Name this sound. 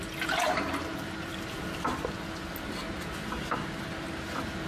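sponge scrubbing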